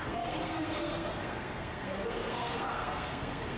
Kaohsiung Station - Night station hall
The station hall at night, Station broadcast messages, Sony ECM-MS907, Sony Hi-MD MZ-RH1
左營區 (Zuoying), 高雄市 (Kaohsiung City), 中華民國, 29 March 2012, 23:24